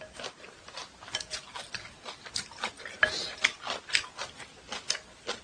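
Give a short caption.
Close-miked eating of rice cake dumpling soup: chewing with many small wet mouth clicks and smacks, and light clinks of a spoon on a glass bowl.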